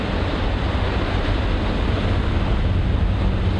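Wind buffeting the microphone and water rushing past a boat underway at speed, over the steady low drone of an outboard motor.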